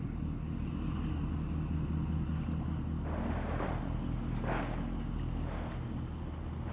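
Low, steady drone of a ship's diesel engines across the harbour channel, with several rushing surges of noise about a second apart, starting a little past the middle.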